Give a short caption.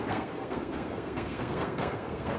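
Pullman-Standard R46 subway train approaching and pulling into the station.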